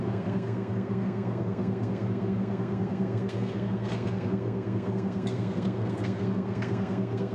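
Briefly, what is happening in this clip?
Steady low droning hum made of several constant low tones.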